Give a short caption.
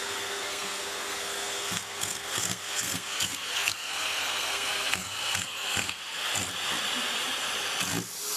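Vacuum cleaner running with suction at its hose nozzle, a steady drone broken again and again by irregular sputtering as a cat's mouth and paws press on and partly block the nozzle opening.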